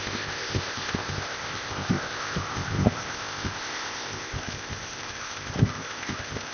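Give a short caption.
Diesel farm tractor engine running as the tractor manoeuvres, a low, uneven chugging.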